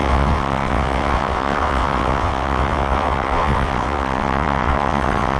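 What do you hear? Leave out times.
Steady outdoor ambient noise: an even hiss with a low rumble underneath, with no distinct events.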